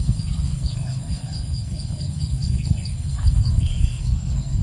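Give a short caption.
Wind rumbling on the microphone in an open rice field.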